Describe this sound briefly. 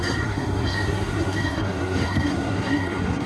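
Alco C424 diesel-electric locomotive idling with a steady low rumble and a faint high whine, the train standing at the station.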